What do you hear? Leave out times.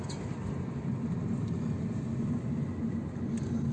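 Steady low engine and road rumble heard from inside a moving car's cabin.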